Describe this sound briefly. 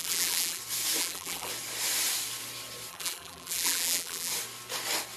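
Plastic packaging rustling and crinkling as a wrapped item is handled and unwrapped, over a steady low electrical hum.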